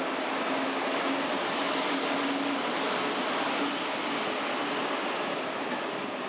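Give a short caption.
A DB Regio locomotive-hauled double-deck regional train running past on electric traction.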